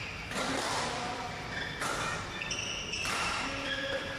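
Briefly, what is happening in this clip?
Badminton court sounds echoing in a large hall: irregular sharp racket-on-shuttlecock hits from nearby courts, mixed with short high squeaks of sports shoes on the court floor.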